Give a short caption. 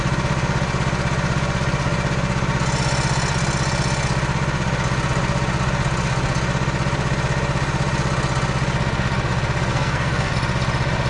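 Small MT8-070 MINI tractor's engine running at a steady speed while ploughing.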